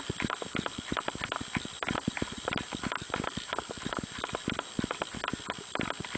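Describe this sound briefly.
Running footsteps crunching on a gravel dirt road, a quick, continuous train of footfalls.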